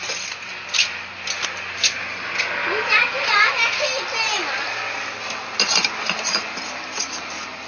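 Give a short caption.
Water running into an aluminium cup, with clinks and knocks of the cup against other things, and a couple of brief children's voices.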